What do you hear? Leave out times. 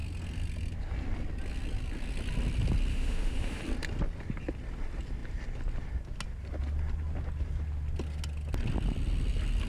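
Mountain bike ridden fast along dirt singletrack, heard from a chest-mounted camera: tyre noise and the rattle and clatter of the bike over a heavy wind rumble on the microphone.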